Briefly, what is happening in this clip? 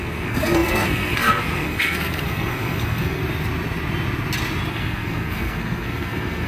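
Steady low rumble of road traffic, with a few short clinks of serving ladles on steel pots.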